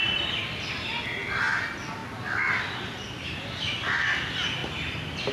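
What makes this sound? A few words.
crow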